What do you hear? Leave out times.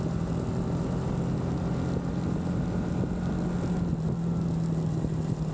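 Small motorcycle's engine running steadily at cruising speed, heard from the rider's position, its low note holding nearly level under a steady rush of road noise.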